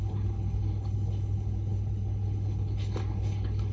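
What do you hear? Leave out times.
A few light clinks of cutlery against a plate.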